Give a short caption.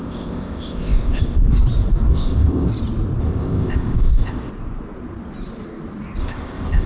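Birds calling by a lake.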